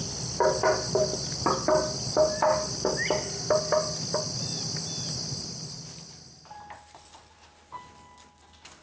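A quick run of knocks on a dried paulownia plank, each with a short hollow ringing tone, about two to three a second, stopping about four and a half seconds in. Steady cricket chirping runs underneath and fades out about six and a half seconds in.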